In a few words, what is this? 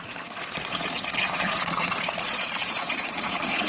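pouring liquid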